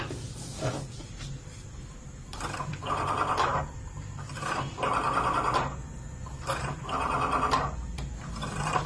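Desk telephone's rotary dial being turned and whirring back, four spins of about a second each with short pauses between, over a low steady hum.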